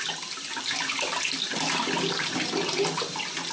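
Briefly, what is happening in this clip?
Bathwater splashing and sloshing in a tub as a toddler plays in it, with scattered small splashes and drips.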